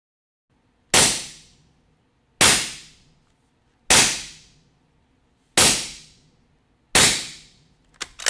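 Five suppressed rifle shots of subsonic 200-grain 300 Blackout through a Dead Air Sandman K suppressor, about a second and a half apart, each a sharp crack with a short decaying tail, metering about 129 to 132 dB peak at mid-gun. A quick string of lighter clicks follows near the end.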